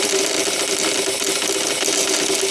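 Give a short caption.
Red Sea ReefBot aquarium water-testing machine running with its needle in the testing chamber: rapid mechanical clicking over a steady hum.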